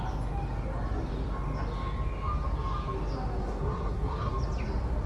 Berlin Bürknerstr., backyard window - flute excercises
someone excercises flute. warm spring evening.
Berlin, Germany, 7 June 2010, 19:30